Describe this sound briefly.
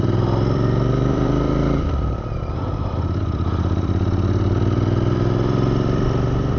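Royal Enfield Interceptor 650's parallel-twin engine idling steadily.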